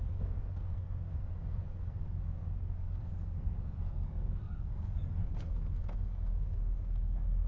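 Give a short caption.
Lorry's diesel engine running steadily, heard from inside the cab while driving.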